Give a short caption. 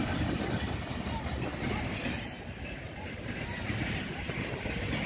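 Container freight train passing close by at speed: the steady rumble of its flatcars' wheels running over the rails.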